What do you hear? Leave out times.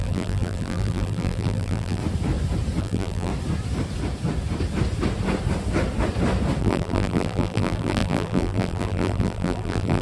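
Steam-hauled train running, heard from a carriage window: a steady loud rumble of the carriage on the rails.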